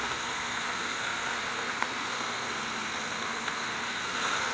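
Diced chicken breast sizzling and steaming on a hot flat-top griddle: a steady, even hiss.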